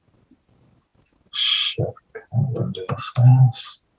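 Clicking mixed with brief muffled vocal sounds, starting about one and a half seconds in after near silence.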